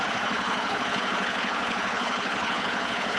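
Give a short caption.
Small petrol engine of a homemade garden tractor starting and running steadily.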